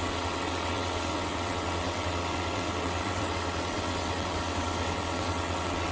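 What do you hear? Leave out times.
Vapor blasting cabinet.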